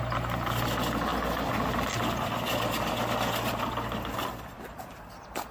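Petrol engine of a remote-controlled tracked lawn mower running steadily with a rapid, even chatter as the machine drives on concrete. It gets quieter about four seconds in, and there is a single sharp click near the end.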